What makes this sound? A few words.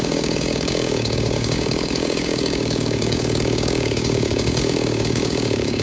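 chainsaw engine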